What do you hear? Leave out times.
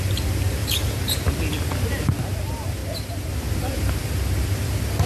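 Volleyball being played: sharp slaps of hands and forearms on the ball at irregular intervals, a dozen or more, over faint voices and a steady low hum.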